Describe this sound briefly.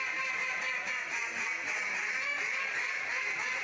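Two duck calls blown by two callers together in a continuous, loud stream of rapid quacks and chatter, imitating live ducks.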